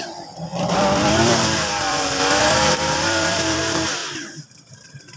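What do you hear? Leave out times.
Mitsubishi backpack brush cutter's engine running with a nylon trimmer line cutting grass, its pitch rising and falling as the throttle is worked.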